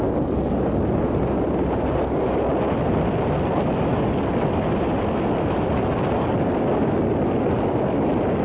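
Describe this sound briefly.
Car driving along a road: a steady rush of wind and road noise, with wind buffeting the microphone.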